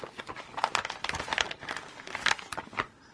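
Small plastic parts bags crinkling and crackling in irregular bursts as they are handled.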